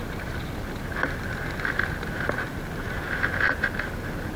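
Two sharp clicks about two and a half seconds apart, with a few fainter ticks between them, over a faint steady background hiss.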